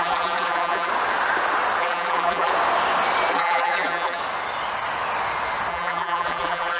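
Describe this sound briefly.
Outdoor woodland ambience.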